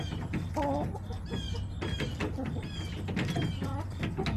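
Backyard hens clucking and calling, with a short pitched call about a second in, among brief high chirps and scattered sharp clicks.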